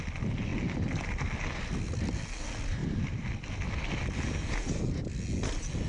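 Wind buffeting the microphone over the steady rumble and rattle of a mountain bike rolling down a dirt trail.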